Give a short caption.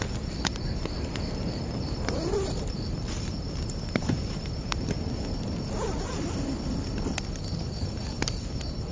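Crickets chirping in a steady, high, pulsing trill.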